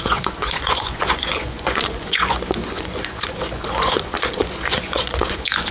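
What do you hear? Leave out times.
A person chewing a soft bun with curd-cheese filling close to the microphone: irregular wet mouth clicks and smacks.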